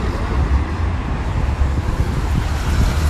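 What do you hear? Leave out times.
Wind buffeting the microphone of a camera moving along on a bike ride, a steady low rumble under the hiss of road traffic.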